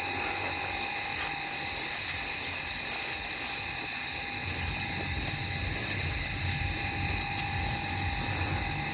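Night insect chorus: a faint, steady high-pitched drone at several pitches at once, with a low rustle of handling underneath.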